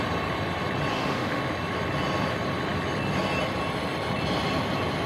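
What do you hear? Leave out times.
Metal lathe running under power feed, turning a large steel flange with a carbide tool.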